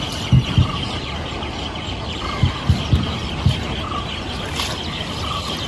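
Outdoor field ambience: a steady high-pitched drone, with a few dull low thumps about half a second in and again around two and a half to three and a half seconds in.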